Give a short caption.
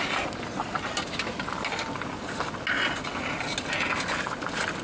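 Wood cooking fire crackling under a cast-iron pot: irregular sharp cracks and pops, a few of them louder, over a faint hiss.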